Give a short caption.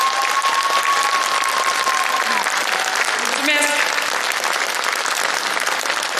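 Theatre audience applauding steadily, many people clapping at once, with a few short voices heard over the clapping.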